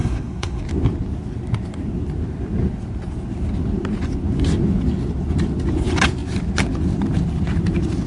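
Glossy photocards being handled and shuffled by hand, with light scattered clicks of card edges, two sharper ones about six and six and a half seconds in, over a low steady rumble of outdoor traffic noise.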